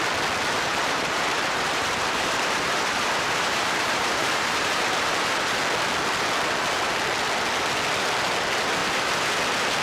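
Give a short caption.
Long strings of red firecrackers laid on the road going off.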